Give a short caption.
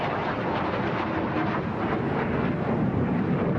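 F-16 Block 60 fighter's General Electric F110 afterburning turbofan running loud and steady as the jet manoeuvres overhead.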